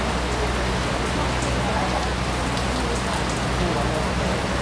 Soundscapes > Nature
Outside In Heavy Rain, Urban Traffic
Heavy rain, from outside. Pedestrians talking and cars driving past.